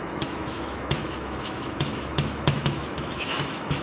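Chalk writing on a chalkboard: faint strokes with irregular sharp taps as the chalk strikes the board.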